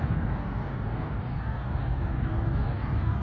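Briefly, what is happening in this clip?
City street traffic: a steady rush of cars driving past.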